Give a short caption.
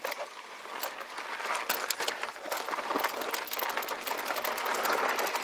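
Mountain bike rolling fast down a dry dirt singletrack: tyres crunching over dirt and loose rock, with the bike's chain and frame clattering over the bumps.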